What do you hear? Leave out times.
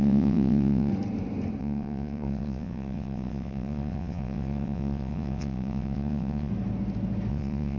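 Motor vehicle engine and road noise heard from on board while driving.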